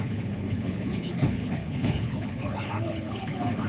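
Steady rumble of a moving passenger train, heard from inside a coach, with people's voices talking over it and one brief knock about one and a half seconds in.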